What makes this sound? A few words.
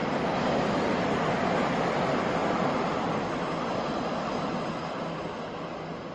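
freight train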